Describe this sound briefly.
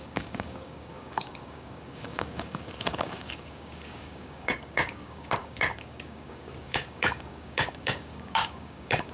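Drumming.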